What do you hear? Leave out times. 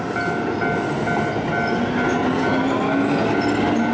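Japanese level-crossing warning bell ringing in an even, repeating two-tone ding.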